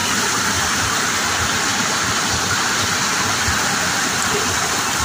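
Small waterfall spilling over boulders into a rocky pool: a steady rush of falling and churning water.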